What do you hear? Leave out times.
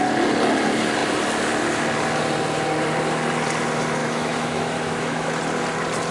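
Motorboat engine running at speed over a haze of water and wind noise.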